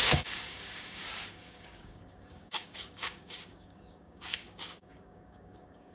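Plastic cling wrap crinkling loudly as a lump of minced chicken is tipped out of it into a stainless steel bowl, the crinkling dying away after about a second and a half. Then a few short scratchy bursts as ground pepper is added over the meat.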